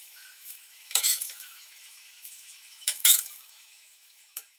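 Metal spoon scraping and clinking against a frying pan while scooping out fried grated beetroot, in two short clatters about two seconds apart, with a small tap near the end.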